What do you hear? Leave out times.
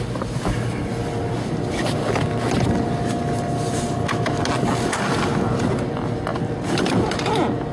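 Rustling and sharp clicks and knocks of movement inside a car's cabin.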